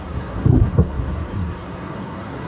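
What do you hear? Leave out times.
Wind buffeting the microphone in uneven gusts, heard as irregular low rumbling bumps over a steady background hiss.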